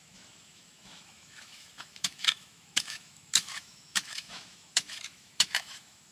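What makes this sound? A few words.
hoe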